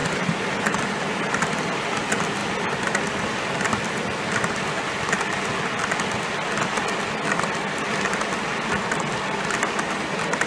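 H0 scale model freight train of covered goods wagons rolling past on its track: a steady low rolling hum with many small, irregular clicks from the wheels on the rails.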